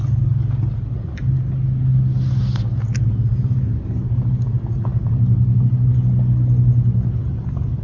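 A low, steady rumble with faint scattered clicks over it, and a brief hiss about two seconds in.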